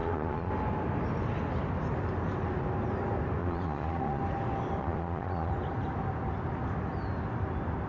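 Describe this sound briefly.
Steady outdoor background noise with a distant drone that slowly falls in pitch, and scattered faint high chirps.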